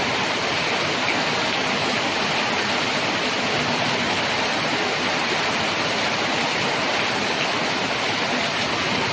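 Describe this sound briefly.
Heavy thunderstorm downpour.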